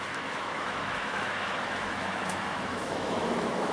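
A vehicle passing on the road: an even rushing noise that swells to a peak about three and a half seconds in and then starts to fade.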